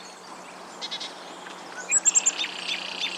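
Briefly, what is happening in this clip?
Small birds chirping.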